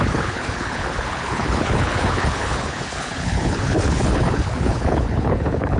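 Wind buffeting the microphone over an off-road vehicle driving through a shallow sandy creek bed, a steady rushing noise. From about five seconds in, a scatter of sharp crackling clicks from the tyres rolling over gravel.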